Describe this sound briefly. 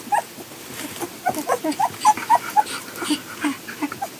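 Fifteen-day-old collie puppies squeaking and whimpering in many short, high cries.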